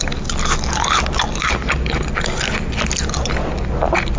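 Close-miked mouth chewing a sauce-dipped McDonald's french fry: irregular wet clicks and soft crunches, with a louder cluster about one and a half seconds in.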